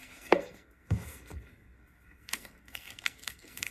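Thin clear plastic protective sleeve crinkling in short crackles as it is pulled off a sunglasses temple, after a sharp click about half a second in and a knock just after a second as the case is handled.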